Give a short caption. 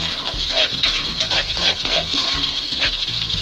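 Chicken and masala sizzling in hot oil in a metal karahi while a metal spatula keeps stirring and scraping the pan bottom, with frequent scraping clicks. This is the bhunai stage: frying the masala down until it blends with the oil.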